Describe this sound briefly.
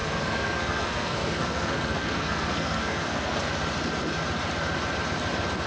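Diesel engines of a CSX locomotive consist running, a steady heavy rumble with a steady high whine over it.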